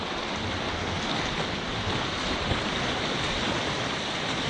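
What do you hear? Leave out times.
Steady rush of fast whitewater rapids on a river running high, heard close up from a kayak riding through them.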